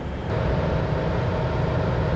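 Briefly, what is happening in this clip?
Steady street traffic noise: vehicle engines running and passing.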